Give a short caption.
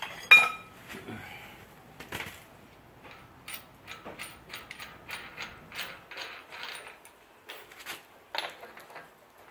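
Hand tools clinking and a ratchet wrench clicking while bolts at a car's front wheel hub are tightened. Irregular metallic clicks throughout.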